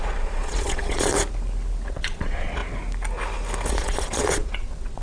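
Close-up slurping and sipping of cheap instant broth from a glass mug, with two louder slurps about a second in and again around four and a half seconds in, and quieter swallowing and mouth noises between.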